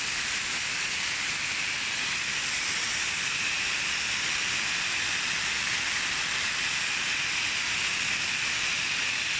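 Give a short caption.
Natural gas under pressure jetting from a gas wellhead's side outlet where the blanking plug has burst: a loud, steady, high hiss that never lets up.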